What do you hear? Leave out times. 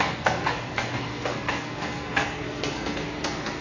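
Chalk tapping and scraping on a blackboard as a line of text is written.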